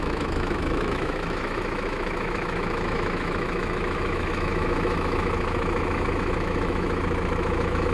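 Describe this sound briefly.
Zetor 150 HD Forterra tractor's four-cylinder diesel engine idling steadily.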